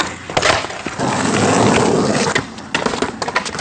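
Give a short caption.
Skateboard wheels rolling over rough asphalt and concrete, with many sharp clacks and smacks of the board hitting the ground as tricks are tried on a concrete bank.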